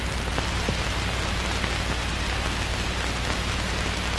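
Steady hiss with a low hum underneath: the background noise of an old film soundtrack, with no other distinct sound.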